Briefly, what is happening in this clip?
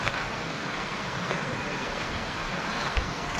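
Running water.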